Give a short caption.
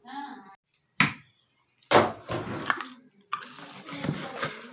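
Steel bowl scooping dry flattened rice (chura) out of a plastic bucket.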